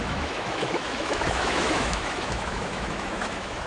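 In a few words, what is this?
river water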